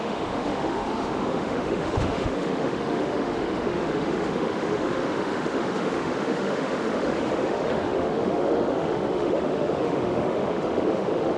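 Shallow mountain stream rushing steadily over cobbles and boulders, close to the microphone.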